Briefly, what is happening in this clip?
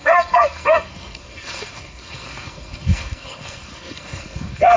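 Segugio Italiano hounds giving tongue while working a scent through scrub.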